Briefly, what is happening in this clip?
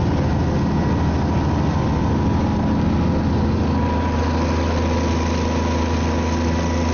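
GE 70-tonner diesel locomotive's air horn: a short blast.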